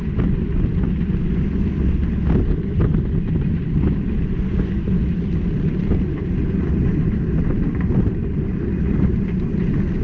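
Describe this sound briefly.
Orion giga coaster train climbing its lift hill, heard from the front seat: a steady low mechanical rumble from the lift and wheels, with scattered sharp clicks.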